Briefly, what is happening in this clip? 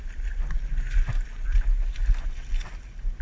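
Heavy rumble of wind on the camera microphone, with irregular splashing from a hooked steelhead thrashing at the water's surface.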